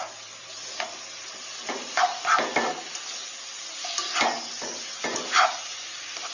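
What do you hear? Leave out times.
Long beans and chopped garlic sizzling in butter in a nonstick wok, with a slotted spatula scraping and knocking against the pan as they are stir-fried.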